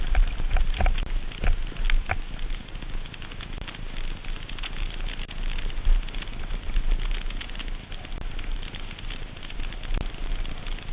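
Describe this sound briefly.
Mountain bike ridden fast down a dirt singletrack, heard from the bike: a steady rattle and crackle of tyres and frame over the trail with a low rumble. Sharp knocks come as the bike jolts over bumps.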